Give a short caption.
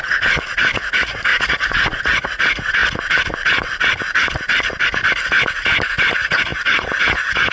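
A dog panting hard and fast right at the microphone, picked up by a camera mounted on its own muzzle, the breaths coming in a quick, steady, unbroken rhythm.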